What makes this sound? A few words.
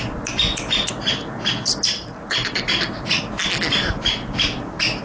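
black francolin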